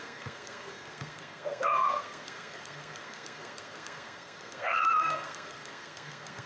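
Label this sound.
dog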